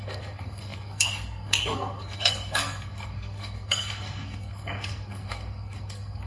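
A spoon clinking and scraping against ceramic plates and a bowl while eating, about half a dozen light knocks over several seconds, over a steady low hum.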